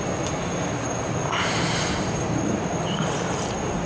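A man sipping hot broth from a spoon: soft slurps and breaths, the clearest a little over one and a half seconds in. Behind it runs a steady low hiss with a thin high steady tone.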